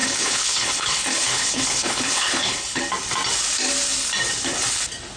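Ginger, scallions and whole spices (cinnamon stick, cloves, star anise) sizzling in a little oil in a stainless steel pan, stirred with a wooden spatula in quick repeated scraping strokes. The stirring stops about five seconds in, leaving a quieter sizzle.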